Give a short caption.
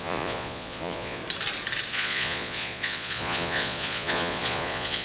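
Aerosol spray can hissing in a run of short, repeated bursts, sprayed onto leather boots.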